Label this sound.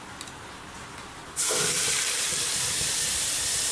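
frying oil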